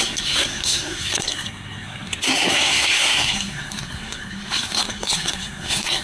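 Wet slaps and rustling of freshly caught fish and a cast net being handled on grass, with scattered sharp clicks and a longer splashy burst about two and a half seconds in.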